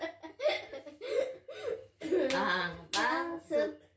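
A woman and a young girl laughing and calling out without words, with hand claps from a clapping game.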